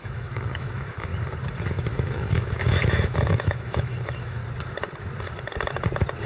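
A horse's hooves thudding softly on grass as it walks and trots, over a steady low hum; the loudest thump comes about two and a half seconds in, with a cluster of them between four and seven seconds.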